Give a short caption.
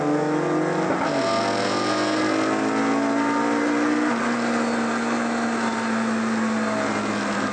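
BMW 318is race car's four-cylinder engine heard from inside the cockpit, revving up under acceleration.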